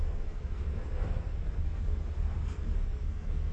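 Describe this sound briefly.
Steady low rumble of gondola station machinery, heard from inside a cabin as it is carried slowly through the terminal.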